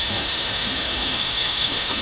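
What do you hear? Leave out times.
Compressed gas hissing steadily from cylinders through a fill hose into a large latex high-altitude balloon as it is inflated.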